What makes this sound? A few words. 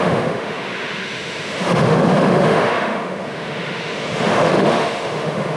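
waves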